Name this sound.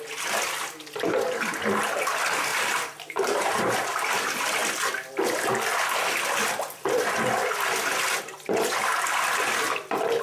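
water splashing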